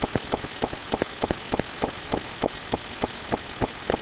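A steady run of faint, sharp clicks, about five a second, in a loose repeating pattern.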